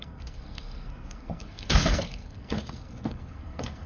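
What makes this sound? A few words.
footsteps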